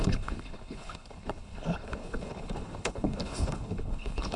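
Scattered knocks and rattles of gear being handled on a plastic fishing kayak, with one sharp knock about three seconds in, over a steady low rumble.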